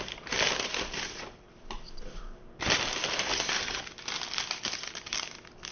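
Paper takeout bag crinkling and rustling as it is handled and opened, in irregular bursts, with a short lull about a second in and a sharp crackle about a second later.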